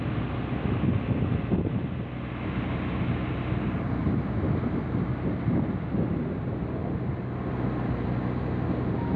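River boat's engine running steadily while the boat is under way, with wind rushing over the microphone. The rushing eases a little about three and a half seconds in.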